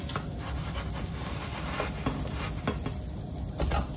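Pancake batter frying faintly in a nonstick pan, with a few light clicks of a spatula against the pan.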